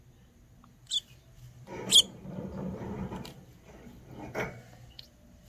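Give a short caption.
Baby bird giving short, high-pitched begging peeps, dozens of them at irregular intervals, as it is hand-fed. A few soft rustles of handling in the nest straw come between them.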